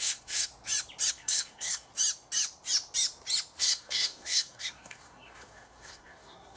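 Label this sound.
bird call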